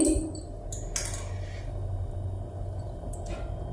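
A few light clicks and taps of small plastic measuring spoons being handled over a steel cooking pot, the plainest about a second in, against quiet room tone.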